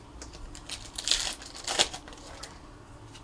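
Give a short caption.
Foil trading-card packs being torn open and their wrappers crinkled by hand, in several short crackling bursts.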